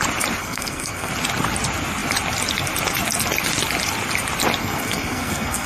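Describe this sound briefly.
Kitten lapping melted ice cream from a bowl: a run of small, wet licking clicks.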